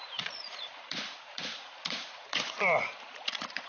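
Steel hammer striking a geode on creek gravel, five sharp blows about half a second apart, then a few small clicks of rock pieces as it breaks open.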